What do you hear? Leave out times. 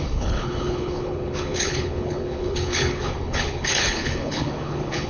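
Light clinks and clicks of metal and glass light-fitting parts being handled.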